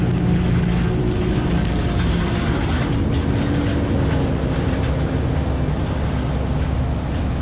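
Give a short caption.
Kubota SVL95 compact track loader's diesel engine running hard while its hydraulic CID 60-inch disc mulcher spins and grinds brush and small trees into chips, a dense steady din with a low engine hum beneath.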